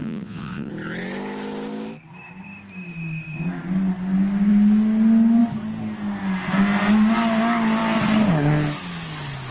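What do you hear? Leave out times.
Rally cars passing one after another on a stage. Their engines rev hard and drop back through gear changes, with tyres squealing in the corners.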